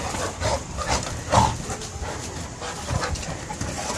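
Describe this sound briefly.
Two dogs play-wrestling on grass: dog vocal noises and scuffling.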